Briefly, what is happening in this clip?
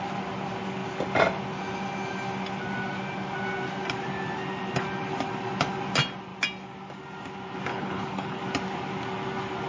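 A metal spoon stirring ground pork and tomatoes in an enamel pot, clinking and scraping against the pot several times.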